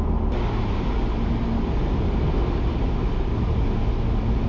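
Mazda Miata cabin noise at driving speed with the hard top on: a steady engine drone under road and wind noise. About half a second in, the hiss jumps sharply and stays louder, as at highway speed.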